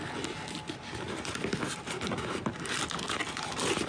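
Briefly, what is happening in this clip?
Clear packing tape being picked at and torn off a cardboard shipping box.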